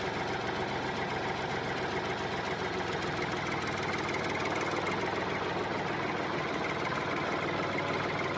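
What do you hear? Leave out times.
Simulated tractor engine sound played through the speaker of a remote-control toy tractor, a steady idling and running rumble.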